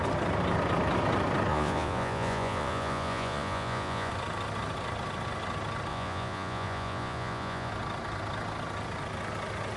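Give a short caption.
Volvo FH500's 13-litre straight-six diesel idling steadily.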